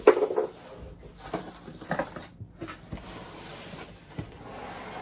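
Cardboard scraping and rustling as a flat, taped cardboard box is slid out of a larger shipping box: irregular rubs and knocks at first, then a steadier sliding rush in the second half.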